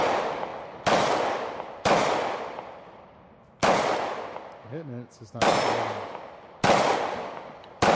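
Seven shots from a Glock 43 single-stack 9mm pistol, fired about a second apart with a longer pause near the middle. Each shot is followed by a trailing echo.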